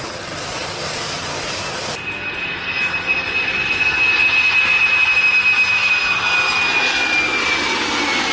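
Airbus A310 jet engines running at takeoff power as the airliner lifts off, a steady roar. Partway through, the sound changes abruptly to another takeoff, with a high steady whine over the roar that grows louder midway and dips slightly in pitch near the end.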